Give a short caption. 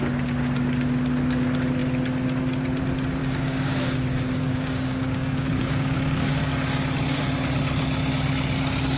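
A 1928 threshing machine running steadily, belt-driven by a tractor. It makes a constant, even-pitched hum that dips slightly in pitch a few times as it takes up load.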